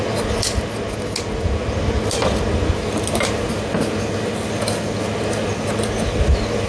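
Knives and scissors working on small fish on a cutting board: a handful of sharp clicks and scrapes, over a steady low background noise.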